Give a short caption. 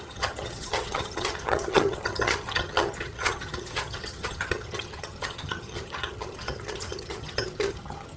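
Close-miked eating of spicy bibim noodles.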